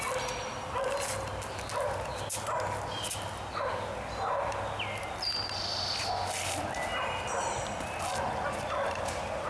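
An animal giving short barking calls over and over, with birds singing high above and a couple of sharp clicks about two and a half seconds in.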